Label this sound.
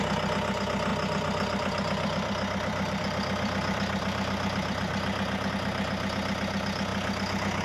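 tractor engine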